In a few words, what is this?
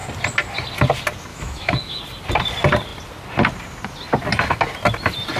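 wooden board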